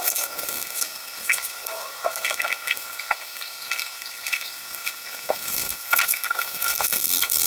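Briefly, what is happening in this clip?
Sandpaper, 120 grit, rubbed by hand on a carved wooden lure body. Light clicks of handling come first.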